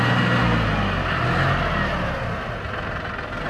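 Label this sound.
tractor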